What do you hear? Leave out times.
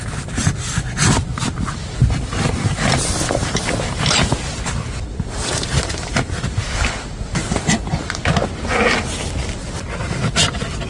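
Camping tools and gear being handled and packed into a nylon backpack organizer: scattered clicks, knocks and scrapes.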